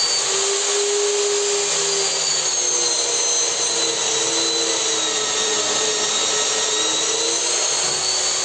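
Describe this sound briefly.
Handheld portable band saw mounted on a stand, cutting through steel. Its motor runs steadily under load, the whine dipping and recovering in pitch as the blade bites.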